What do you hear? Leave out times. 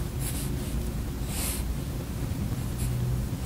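Faber-Castell Polychromos coloured pencil scratching across sketchbook paper in short, irregular strokes, over a steady low hum.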